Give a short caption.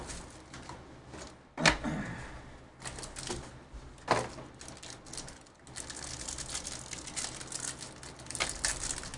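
A plastic-wrapped trading card pack being torn open and crinkled, with cards handled on the table.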